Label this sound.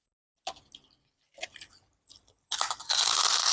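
cracker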